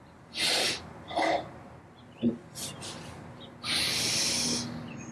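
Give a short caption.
Karateka breathing hard and audibly through a Goju-ryu kata.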